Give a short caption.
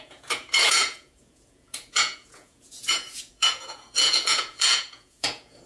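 Steel bracket and bolt clinking and tapping against the bushing end of a lower control arm as they are fitted by hand.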